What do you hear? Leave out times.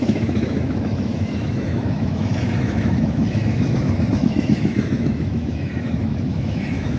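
Double-stack container train of loaded well cars rolling past, a steady heavy rumble of steel wheels on rail.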